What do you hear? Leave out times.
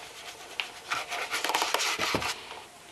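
Rapid back-and-forth rubbing strokes over a leather shoe during polishing.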